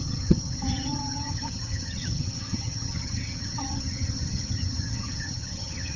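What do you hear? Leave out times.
Steady high-pitched chorus of insects trilling without a break.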